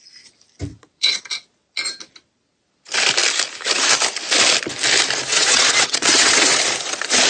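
Crumpled newspaper packing rustling and crinkling loudly as hands dig through it in a cardboard box, starting about three seconds in. Before that, a few faint small clicks.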